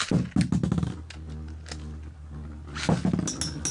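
Two Metal Fight Beyblades, Rock Aries ED145B and Poison Serpent SW145SD, launched into a plastic BB-10 stadium: a quick rattle and knocks of the launch and the tops landing, then the tops spinning with a steady low hum. About three seconds in they clash, with sharp metallic clinks.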